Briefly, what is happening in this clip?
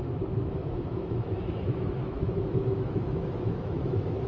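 Automatic car wash drying blower running steadily, heard from inside the car: a continuous rush of air with a constant hum.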